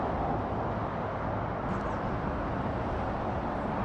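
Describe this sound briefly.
Continuous motorway traffic: lorries and cars passing, the tyre and engine noise swelling and fading as each goes by.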